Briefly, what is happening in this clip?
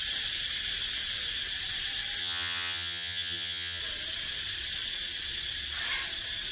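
Cicadas calling in a steady chorus: a continuous high, shrill buzz that holds at an even level throughout.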